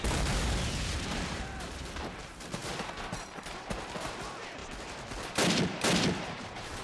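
Battle gunfire: a dense run of rapid shots throughout, with two much louder shots close together about five and a half seconds in.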